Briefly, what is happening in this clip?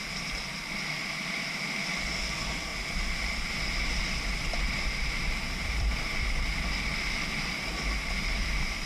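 Wind buffeting on an action camera's microphone while skiing downhill, over the hiss of skis sliding on packed snow.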